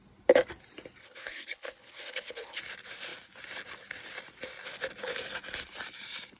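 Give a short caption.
A spoon digging and scooping through loose cornstarch powder in a plastic tub: a soft, dense crunching and crackling full of small clicks.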